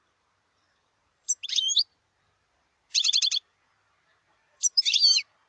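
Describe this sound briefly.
European goldfinch singing.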